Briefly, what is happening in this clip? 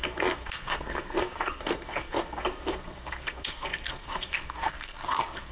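A person chewing food close to the microphone: many quick, irregular mouth clicks and crunches.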